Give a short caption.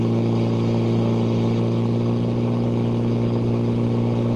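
Portable fire pump engine running at high revs, a steady drone while it drives water through the attack hoses to the nozzles.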